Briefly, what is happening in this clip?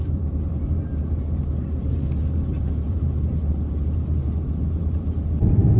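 Airliner cabin noise at a window seat over the wing.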